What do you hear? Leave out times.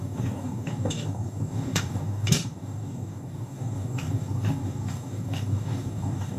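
Steady low rumble of gas burners heating an iron tawa and a steel pot.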